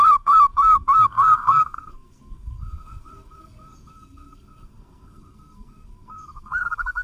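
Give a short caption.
Zebra dove (perkutut) singing.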